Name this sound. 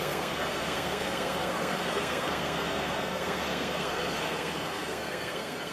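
milling machine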